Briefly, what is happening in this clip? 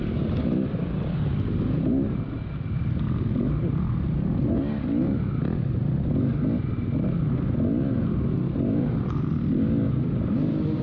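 Off-road dirt bike engine being ridden hard, its pitch rising and falling over and over as the throttle is opened and closed.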